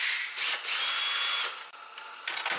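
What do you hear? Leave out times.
Cordless drill/driver spinning a socket on a car battery's terminal clamp nut to loosen it for disconnecting the battery. There is a short blip.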